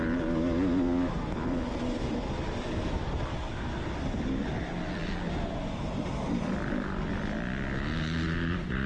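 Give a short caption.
Off-road dirt bike engine heard from the bike itself, revs rising and falling over and over as the rider accelerates, shifts and rolls off the throttle.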